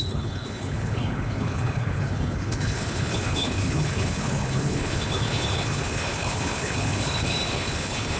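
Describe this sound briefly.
Water jet from a 3 HP, 160-bar electric pressure washer hissing as it sprays onto a scooter.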